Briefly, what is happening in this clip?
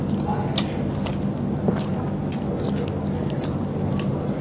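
Close-up chewing and mouth smacking from two people eating mutton curry and rice by hand, with many short wet clicks scattered throughout, over a steady low hum.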